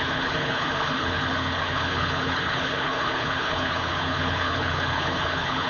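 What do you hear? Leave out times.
Paint spray booth's ventilation fans running: a steady rush of air with a low hum underneath.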